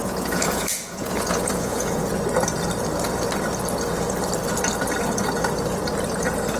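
Thin stream of tap water running from a kitchen faucet and splashing steadily into the sink, with one sharp click about half a second in. The lighter flame held in the stream makes no popping or crackling.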